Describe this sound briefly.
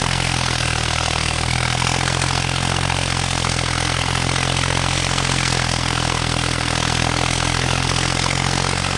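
Farmtrac tractor's diesel engine running steadily at one speed.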